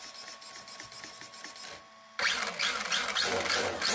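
Hobao EPX RC semi truck's 3800 kV brushless motor and gear drive, spinning the raised wheels. It ticks over faintly at first, then is throttled up hard about two and a half seconds in into a loud whirring, and begins to wind down near the end.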